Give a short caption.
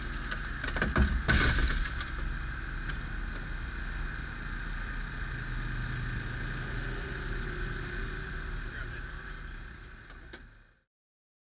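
Engine-driven hydraulic power unit running steadily with a steady whine while Hurst hydraulic spreaders force open a car door. A few sharp cracks come as the door metal gives.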